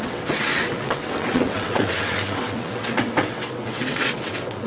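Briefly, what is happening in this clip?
Rustling and scuffing of foam-backed upholstery panels being handled and slid into place on a sewing machine bed, with scattered light clicks.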